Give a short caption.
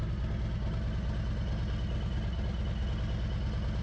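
2020 Harley-Davidson Road Glide's V-twin engine idling steadily on its first run after an oil filter relocation and oil cooler install.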